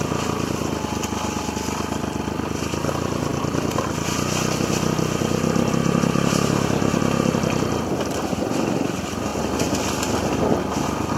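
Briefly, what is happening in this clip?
Yamaha XTZ125's single-cylinder four-stroke engine running as the motorcycle is ridden over rough trail, with scattered knocks and rattles.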